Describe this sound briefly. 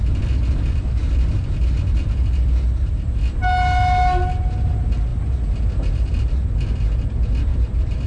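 Railway locomotive running along the line, heard from the cab as a steady low rumble with occasional knocks.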